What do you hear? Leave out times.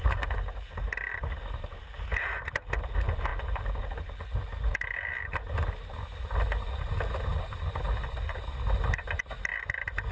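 Wind buffeting the microphone of a camera mounted on a Javelin sailing dinghy, over the steady rush and hiss of water and spray along the hull as it sails fast downwind. There are a few sharp knocks scattered through.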